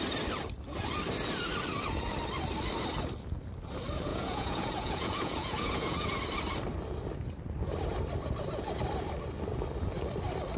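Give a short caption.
Electric drive motor and gears of an FTX Hi-Rock 1/10-scale RC rock crawler whining as it crawls over loose rock, the pitch rising and falling with the throttle and cutting out briefly a few times. Wind on the microphone adds a steady low rumble underneath.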